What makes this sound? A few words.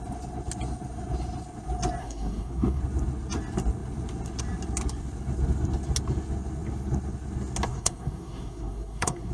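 car engine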